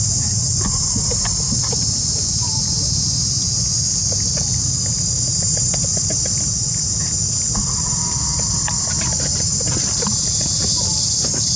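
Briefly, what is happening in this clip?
A loud, steady chorus of insects, high-pitched and unbroken, with a low rumble underneath.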